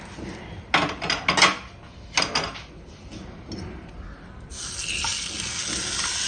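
Hot ghee tempering poured from a small iron tadka ladle into a steel bowl of liquid, hissing as it hits. Around the middle, a few sharp metal clinks of the spoon and ladle against the steel bowl; near the end, more tempering is poured in with a steadier hiss.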